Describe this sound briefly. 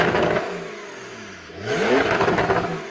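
Porsche 992 Carrera's twin-turbo flat-six revved at standstill through an aftermarket ES Motor exhaust with the particulate filters coded out, idling between blips. Four revs, each rising steeply in pitch and falling back to idle; the first is short.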